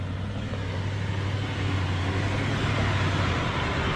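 Toyota Land Cruiser 76's V8 turbo-diesel engine pulling the wagon up a steep dirt climb, steady in pitch and growing louder as it approaches.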